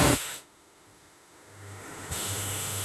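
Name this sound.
pressure cooker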